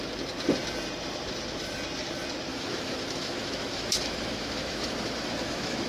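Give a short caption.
Land Rover Series II driving over a rough track.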